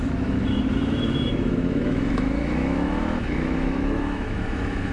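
Motorcycle engine running under way, heard from the rider's seat: its pitch climbs steadily as it accelerates, then falls sharply about three seconds in and settles again.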